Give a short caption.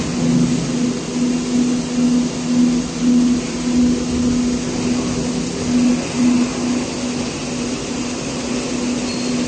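Steady machinery hum in a factory hall.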